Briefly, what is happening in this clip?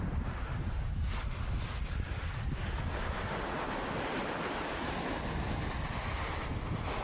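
Wind buffeting the microphone with a heavy low rumble, over small waves washing up onto a sandy beach.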